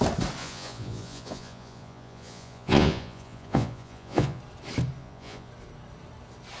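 Knocks and thumps of a 13-inch subwoofer being set into an MDF mounting plate in a cardboard box: four knocks between about three and five seconds in, the first the loudest.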